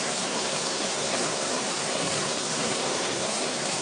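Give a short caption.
Heavy rain falling steadily, with runoff pouring from the corner of a fabric shade sail and splashing down.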